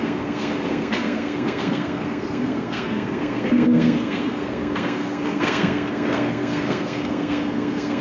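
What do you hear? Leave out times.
Steady hum over a rumbling noise, picked up by a handheld microphone as it is passed to an audience member.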